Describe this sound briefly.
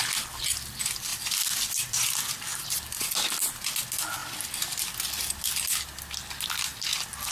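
Dry pancit canton egg noodles rustling and crackling as they are tossed in a wok with a spatula and ladle, with irregular scraping strokes of the utensils against the pan.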